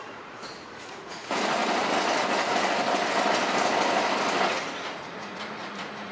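A machine running with a dense, steady mechanical noise that starts suddenly about one and a half seconds in and eases off near the end, leaving a low steady hum.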